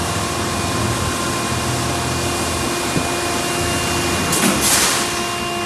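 High-pressure water spraying from a D&S Quicksilver touch-free car wash gantry onto a car: a steady hiss with a faint steady whine, and a louder rush of spray about four seconds in.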